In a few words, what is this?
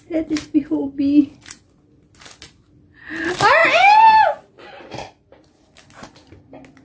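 knocking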